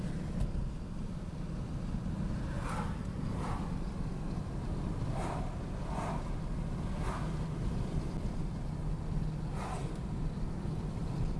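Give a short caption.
Car cabin noise while driving: a steady low rumble of engine and tyres on the road.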